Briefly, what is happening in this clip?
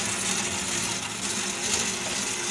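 Merkur construction-set model of one engine cylinder running, with crankshaft, camshaft, push rods and rocker arms all turning. Its loose steel strips, nuts and linkages rattle and clink as a steady, dense metallic clatter.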